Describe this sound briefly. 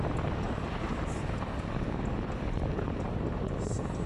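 Steady rushing noise of a vehicle driving over desert sand, with wind buffeting the microphone.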